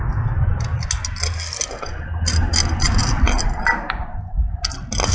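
Candy-coated M&M's chocolates clattering onto asphalt in scattered clicks as a plate is lifted and tipped off the pile, over a low steady rumble. The clicks come in clusters, the loudest near the end.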